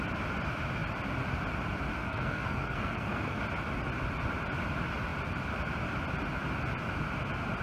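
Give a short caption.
Loud, steady rush of a high-pressure water jet blasting from a dam's outlet pipe and crashing into the river below.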